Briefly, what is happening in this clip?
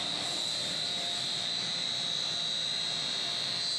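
Blown-film plastic extrusion line running steadily: a constant high-pitched whine over a continuous machine hum.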